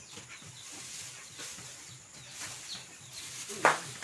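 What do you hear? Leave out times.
A wok of pansit cooking over a wood fire, mostly quiet, with a few sharp clicks and knocks scattered through.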